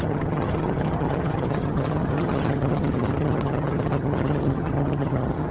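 Steady wind and road noise of a car driving, heavy in the low end.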